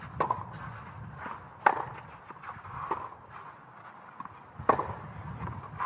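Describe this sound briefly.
Tennis rally.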